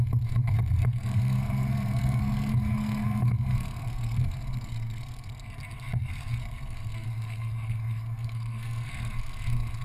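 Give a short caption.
Off-road vehicle's engine running as it drives over a sandy dirt track.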